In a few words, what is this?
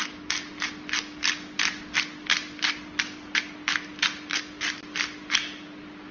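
pepper grinder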